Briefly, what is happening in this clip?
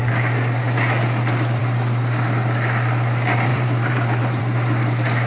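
Homemade wet rotary tumbler running: an electric motor and belt-and-pulley drive turn a 5-gallon cooler drum with a steady low hum. Over the hum comes a continuous swishing with faint ticks, from the water, soap and stainless steel pins tumbling in the ammo box inside the drum.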